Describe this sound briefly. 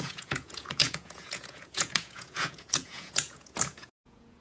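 Hands squeezing and kneading slime, making rapid sticky clicks and pops of trapped air.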